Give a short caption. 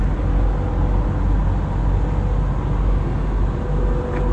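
Diesel semi truck idling with a steady low rumble.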